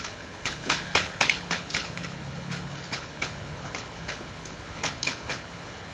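Irregular sharp plastic clicks and taps, bunched into quick runs, as hands handle the opened LED TV's backlight panel, its plastic frame and reflector sheet.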